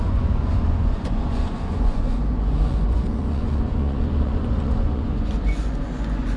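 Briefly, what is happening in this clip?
Car engine and road noise heard from inside the cabin of a small car while driving: a steady low rumble.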